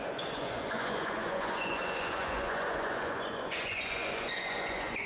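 Table tennis balls striking table and bats: a run of short, hollow pings at differing pitches, thickest about three and a half seconds in.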